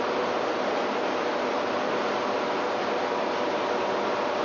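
Steady machinery noise: an even hiss with a faint hum under it.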